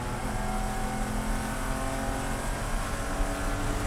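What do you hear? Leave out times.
In-cabin sound of a BMW Spec E46 race car's inline-six engine pulling hard, with road and wind noise underneath.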